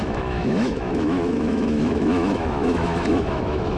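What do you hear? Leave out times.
Single-cylinder two-stroke engine of a 2016 Yamaha YZ250X dirt bike revving hard off-road, its pitch rising and falling constantly through throttle changes, with scattered knocks from the rough ground.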